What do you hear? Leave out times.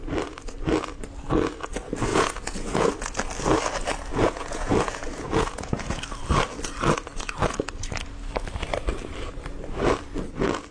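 Matcha-dusted shaved ice being chewed.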